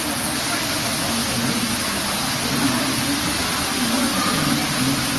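Steady rushing noise of a waterfall, even and unbroken, with a faint low murmur beneath it.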